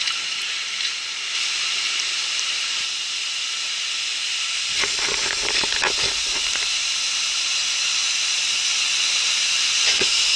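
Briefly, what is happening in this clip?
Steady hiss of a rushing river stream around a drifting inner tube.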